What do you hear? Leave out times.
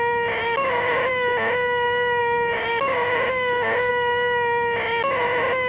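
A man's voice making a loud, high-pitched 'eeeeh' yell held at one steady pitch.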